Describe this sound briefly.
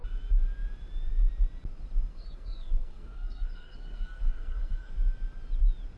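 Electric ducted-fan RC model jet (a T-45/Hawk model) whining in flight, its thin whine gliding slowly in pitch.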